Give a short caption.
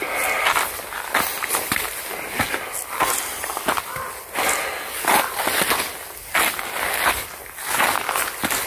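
Footsteps of a hiker walking uphill at a steady pace on a trail of thin snow over rocks and pine litter, each step a short, evenly spaced crunch.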